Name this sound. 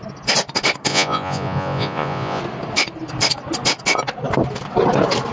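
hammer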